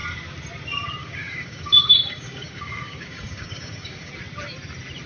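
Birds chirping with scattered short calls, a louder pair about two seconds in, over a low steady background noise.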